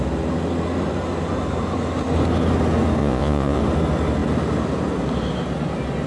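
Motorcycle engine, a Honda VFR800 V4, running steadily under way. It grows louder about two and a half seconds in, then eases back a couple of seconds later.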